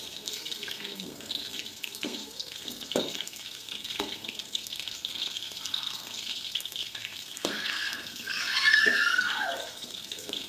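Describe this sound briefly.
Eggplant pieces deep-frying in oil in an aluminium wok: a steady crackling sizzle, with a metal spatula scraping and tapping against the wok now and then.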